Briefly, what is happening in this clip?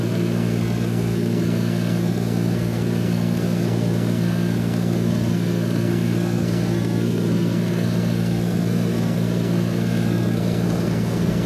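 Small high-wing plane's engine and propeller running steadily in cruise flight, heard from inside the cabin as a loud, even hum that holds one pitch throughout.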